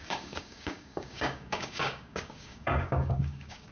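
A deck of tarot cards being shuffled in the hands and dealt onto a cloth-covered table: a string of short, sharp card clicks and flicks, with a louder knock about three seconds in.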